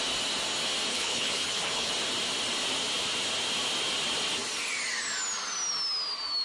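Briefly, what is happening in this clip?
Homemade gas turbine jet engine with an unlit afterburner fitted, running steadily: a loud rushing noise under a high, steady whine.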